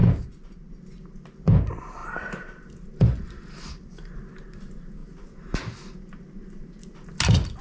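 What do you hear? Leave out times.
Small hand tools working at the plastic limiter caps on a Husqvarna 353 chainsaw carburetor's mixture screws, cutting them off: scattered clicks, taps and scrapes of metal on metal and plastic, with a few louder sharp clicks.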